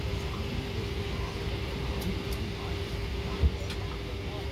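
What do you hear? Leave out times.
Steady cabin ventilation noise inside a parked Boeing 777-300ER, with a constant mid-pitched hum over a low rumble.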